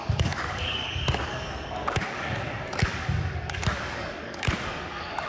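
Volleyballs being hit and bouncing on a gym floor: irregular sharp thumps, some in quick pairs, echoing in the hall. A steady high tone lasts about a second, starting just under a second in.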